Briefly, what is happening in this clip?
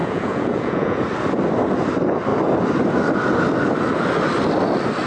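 Boeing 787-9 jet engines on a landing approach: a steady rumble.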